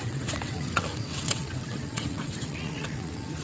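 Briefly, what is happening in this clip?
Scattered faint clicks and rustling as a small bamboo frog trap is gripped and pulled up out of the soil, over a low steady background noise.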